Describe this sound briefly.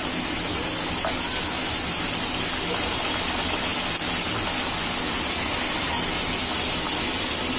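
Mava gulab jamun balls frying in hot ghee in an iron kadhai.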